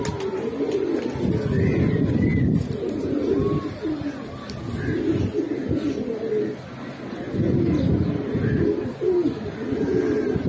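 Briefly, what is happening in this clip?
A flock of Pakistani high flyer pigeons cooing, several birds' low, wavering coos overlapping throughout.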